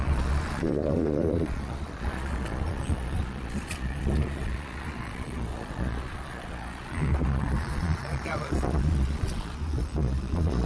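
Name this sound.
wind noise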